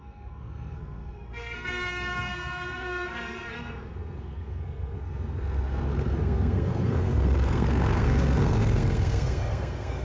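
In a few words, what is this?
diesel train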